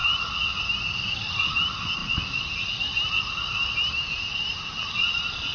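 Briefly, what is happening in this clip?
Night-time nature ambience of insects trilling in a fast, steady chorus.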